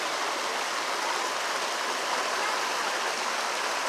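Shallow stream water running steadily over rocks in a stone-lined channel.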